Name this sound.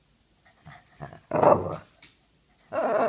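dog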